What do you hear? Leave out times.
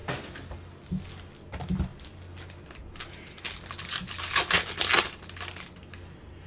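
Trading-card box and foil packs handled with gloved hands: scattered clicks, taps and crinkling.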